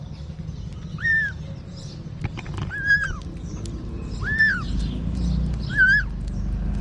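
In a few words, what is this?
kitten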